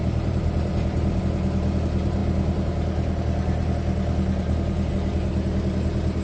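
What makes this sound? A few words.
car engine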